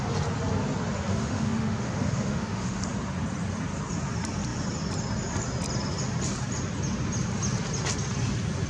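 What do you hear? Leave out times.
Steady low background rumble, with scattered faint clicks and rustles of dry leaves.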